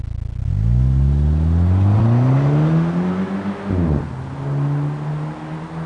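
2009 Audi A4 2.0-litre turbocharged four-cylinder running through a Magnaflow exhaust. It pulls away from idle with the engine pitch climbing steadily for about three seconds, then drops at an upshift about four seconds in. After that it climbs again more gently and fades as the car drives off.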